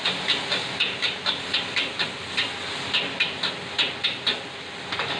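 Metal ladle and spatula clanking and scraping against a steel wok while stir-frying koay teow, about four strokes a second, over a steady hiss of the gas burner and frying. The strokes stop a little before the end.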